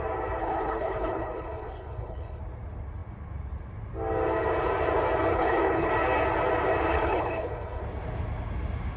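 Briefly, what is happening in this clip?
Norfolk Southern freight train approaching and passing.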